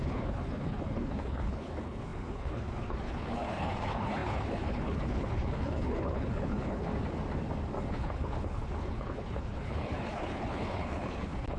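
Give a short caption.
Vehicle driving along an unpaved forest road: a steady low rumble of tyres and body noise with no gaps.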